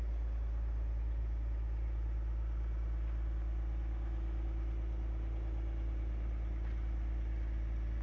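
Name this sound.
excavator engine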